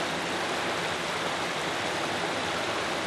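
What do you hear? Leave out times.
Mountain creek running over rocks and small cascades.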